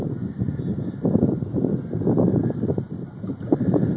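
Water splashing and sloshing in irregular bursts as a dog paddles and then wades through shallow lake water toward the shore.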